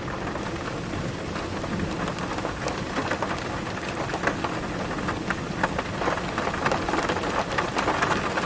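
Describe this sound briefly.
Steady heavy rain during a severe thunderstorm.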